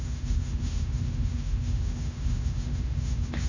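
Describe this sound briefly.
Long fingernails scratching through short hair on a man's scalp: a few faint scratchy strokes over a steady low hum.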